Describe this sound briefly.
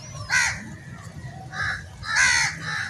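Crows cawing.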